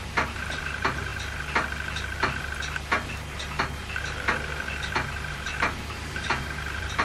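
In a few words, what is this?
ticking mechanism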